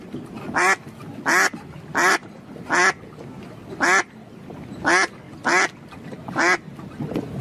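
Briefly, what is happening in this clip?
A duck quacking over and over.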